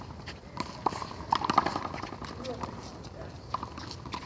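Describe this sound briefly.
One-wall handball in play: the ball smacking the concrete wall and court surface at irregular intervals.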